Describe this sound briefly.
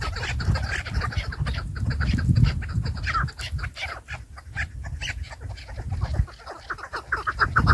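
Chukar partridges calling.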